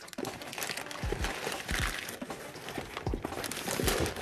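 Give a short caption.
Crumpled paper packing crinkling and rustling as hands pull it out of a cardboard shipping box.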